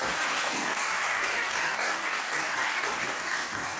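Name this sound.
audience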